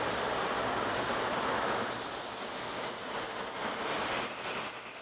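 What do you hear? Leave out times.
Metro-North M8 electric multiple-unit train rolling along the platform as it pulls out of the station.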